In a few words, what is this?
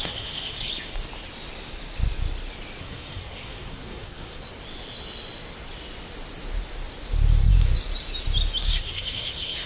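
bird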